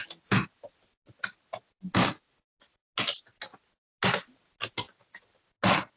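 Typing on a computer keyboard: irregular key clicks with short pauses between them, five strokes clearly louder than the rest.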